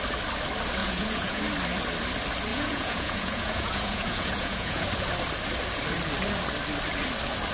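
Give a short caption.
Shallow rocky stream running steadily, water spilling in small cascades over and between boulders.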